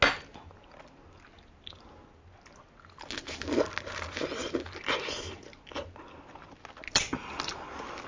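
Eating balut topped with chopped chilies: wet biting and chewing from about two and a half seconds in, then eggshell cracking and crackling as the shell is peeled off near the end, with a few sharp clicks at the start.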